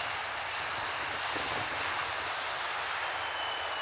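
Airbus A330-300 jet engines running steady on final approach with the landing gear down, as the airliner comes in towards the listener. A thin high whine rises out of the noise near the end and slides slightly down in pitch.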